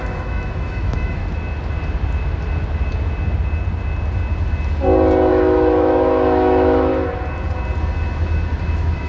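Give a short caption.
Nathan Airchime K5HL horn on an approaching BNSF GE ES44C4 diesel locomotive sounding four blasts, long, long, short, long: the grade-crossing signal. Under the horn, the locomotive's low engine rumble grows louder as it draws near.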